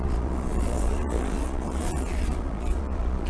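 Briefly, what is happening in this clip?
A hand rubbing and pressing wet gummed paper tape down onto damp watercolour paper and a wooden board: faint, intermittent soft swishes of skin sliding over wet paper.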